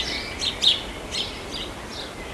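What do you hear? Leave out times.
Small birds chirping faintly: many short, irregular calls, with a few thin whistled notes, over quiet outdoor hiss.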